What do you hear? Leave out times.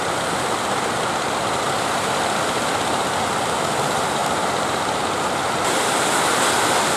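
Steady rush of surf and breaking waves at a rough river mouth, an even noise with no clear rhythm.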